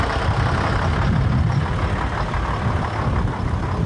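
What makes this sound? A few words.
bus engine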